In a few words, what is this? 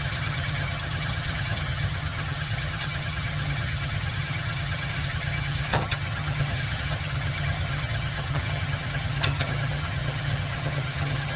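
motorcycle engine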